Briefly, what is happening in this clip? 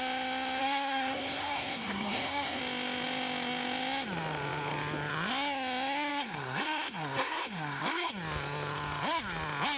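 Nitro RC truck's small two-stroke glow engine, heard from right on the truck, running hard with its pitch dropping and climbing back each time the throttle is let off and reopened.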